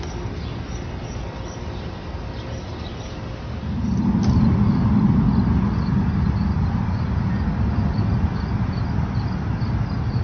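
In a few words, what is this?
cricket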